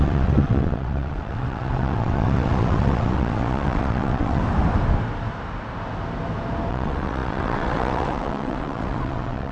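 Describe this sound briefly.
Street traffic: a motor vehicle's engine grows louder as it passes close.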